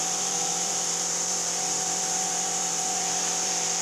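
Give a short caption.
Compressed-air spray gun hissing steadily over the steady hum of the air compressor's motor.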